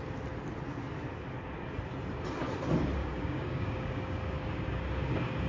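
Low rumble of a train approaching the station, growing louder over the last second or so, under a steady faint hum.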